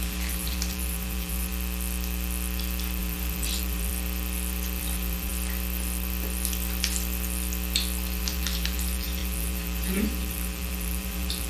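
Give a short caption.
Steady electrical mains hum, with faint scattered clicks and taps from food being handled with a utensil.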